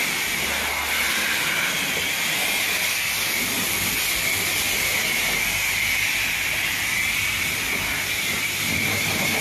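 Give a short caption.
High-pressure car-wash wand spraying a jet of water onto a car's wheels and body panels: a steady hiss of spray.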